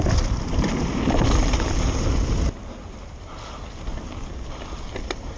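On-board sound of a mountain bike descending a wet dirt trail: wind on the camera microphone and tyres rumbling over the ground, with rattles and knocks from the bike. The level drops abruptly about two and a half seconds in, leaving a quieter rumble with a few sharp clicks.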